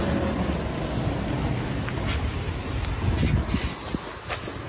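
City bus drawing up at the stop, its engine rumbling low. In the second half come a few short hisses and knocks as it halts and its doors open.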